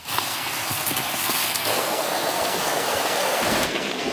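Small mountain creek rushing and splashing over rocks close by, a loud steady hiss of water. Its tone shifts about two seconds in and again near the end.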